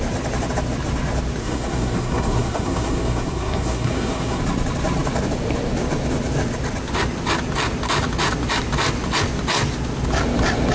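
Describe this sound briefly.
Staedtler 0.3 mm pigment liner scratching on sketchbook paper in soft, small scribbling strokes.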